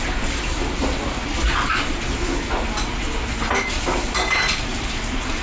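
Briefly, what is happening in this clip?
Instant ramyun broth simmering in an aluminium pot with a steady hiss. Several sharp metal clinks of a ladle and the pot lid sound over it.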